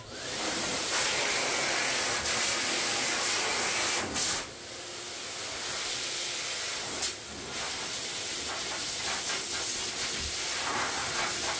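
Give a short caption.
Pet grooming force dryer blowing a loud, steady rush of air through its hose onto a wet cat's coat to drive the water out after a bath.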